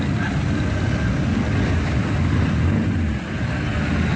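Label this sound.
motorcycles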